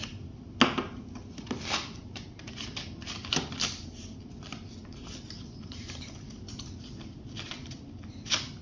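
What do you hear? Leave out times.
Small handling noises from a cardboard box of coloured markers and the plastic markers being pulled out and set on a table: irregular clicks, taps and rustles, with a few sharper clicks scattered among them.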